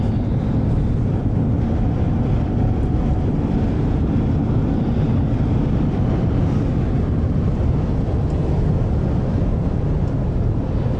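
Steady road and engine noise of a moving car, heard from inside the cabin: an even, low rumble.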